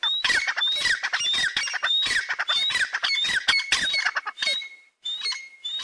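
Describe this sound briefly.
A pair of grey francolins calling loudly: rapid, repeated shrill notes in a dense run.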